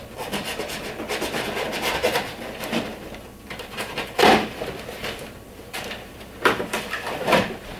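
Cardboard shipping box being cut open and handled: a knife slitting the packing tape, with cardboard rustling and scraping. A sharp knock about halfway through is the loudest sound, followed by a few lighter knocks near the end.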